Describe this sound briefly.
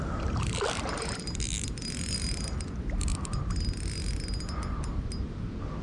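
Spinning reel, a Daiwa Finesse LT 2000, being cranked to retrieve a lure, giving a light mechanical whir. Steady wind rumble runs on the microphone.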